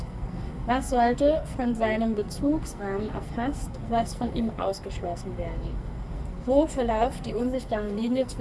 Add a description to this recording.
The reading group "Lesegruppedololn" reads texts dealing with colonialism and its consequences in public space. The places where the group reads are places of colonial heritage in Berlin. The Text from Stuart Hall „When was postcolonialism? Thinking at the border" was read on the rooftop oft he former „ Afrika Haus“ headquarters of the German Colonial Society.